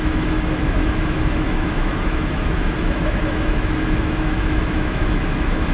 ICE station, Limburg an der Lahn, Deutschland - train arrives
station ambience, ICE high speed train arrives and stops with heavily squeaking brakes
(Sony PCM D50, DPA4060)